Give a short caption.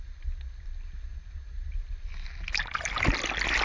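Muffled underwater sound heard through a GoPro's waterproof housing: a low rumble with knocks and clicks as the camera moves through river water.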